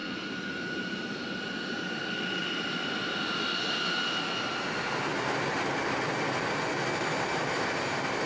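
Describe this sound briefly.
Jet engine noise from a B-52 bomber's turbofans, heard across several cut-together shots.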